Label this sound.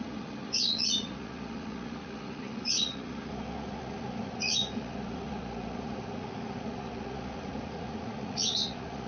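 squeaks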